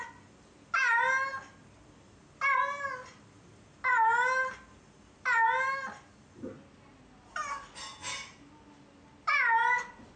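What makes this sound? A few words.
cat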